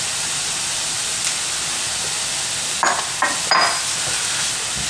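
Onions and garlic sizzling steadily in coconut oil in a sauté pan on medium heat. A little past halfway, three sharp utensil clinks; the last one rings briefly.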